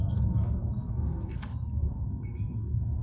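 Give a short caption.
Car cabin road noise: the engine and tyres rumble steadily as the car drives along.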